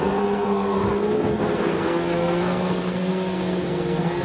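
Snowmobile engines running hard at a steady high pitch as race sleds pull away from the start line, the pitch rising slightly near the end.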